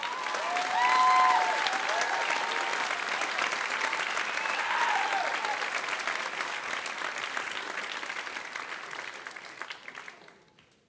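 Audience applauding, with a few cheers in the first seconds; the clapping dies away near the end.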